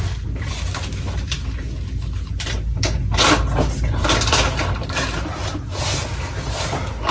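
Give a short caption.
Irregular scuffs and taps of a climber's shoes and hands on the rock as he moves up the boulder.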